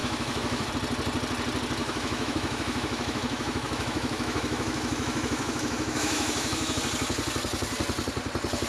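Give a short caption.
Homemade engine-driven circular saw bench with a steady, pulsing engine note throughout.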